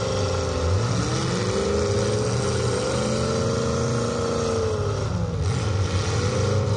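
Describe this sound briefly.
Demolition derby cars' engines revving hard, the pitch climbing and falling over and over as the cars accelerate and back off, over a loud, constant engine din.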